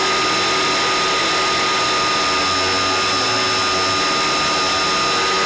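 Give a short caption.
Loud, steady hiss-like noise with several steady whining tones, picked up onboard the electric RC glider during flight.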